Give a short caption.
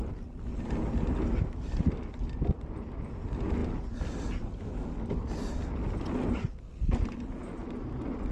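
Mountain bike riding a dirt pumptrack: tyres rolling on packed dirt, with frequent knocks and rattles from the bike over the bumps, dropping away briefly a few times.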